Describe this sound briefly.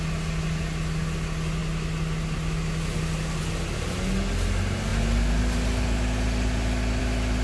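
Ram pickup truck's engine idling steadily.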